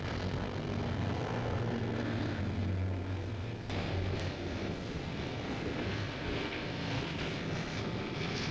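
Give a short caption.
Diesel freight locomotives passing close by, their engines droning.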